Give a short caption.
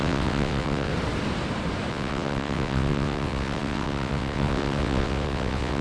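Sea swell washing against shoreline rocks: a steady rushing surf noise, with some wind on the microphone.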